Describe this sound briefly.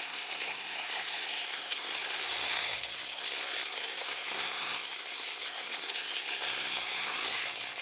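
Angle grinder running with its disc pressed against the metal accessory belt tensioner arm, grinding it down during the tensioner's repair. Its high whine wavers as the load changes, with a few brief dips.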